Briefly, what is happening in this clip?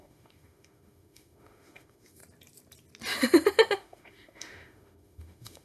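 A cat eagerly chewing a treat, with many small quick clicks and smacks.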